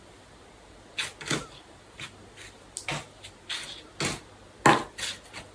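Hands rustling and brushing a hand-carded cotton batt on a burlap cloth while preparing to roll it onto a wooden dowel. Soft, scattered brushing and tapping sounds start about a second in, the loudest about five seconds in.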